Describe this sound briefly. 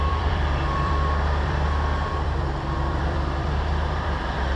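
Heavy diesel engine of a pile-driving rig running steadily, its pitch stepping up and down as the load changes.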